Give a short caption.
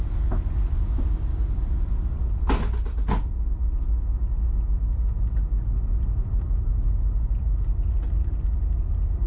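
Tug's engines running, a steady low rumble heard inside the wheelhouse.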